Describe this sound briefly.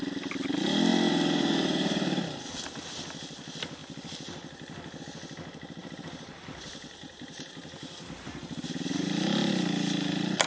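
Enduro dirt bike engine revving up and down in several bursts.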